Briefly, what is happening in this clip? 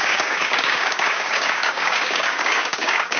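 Audience applauding.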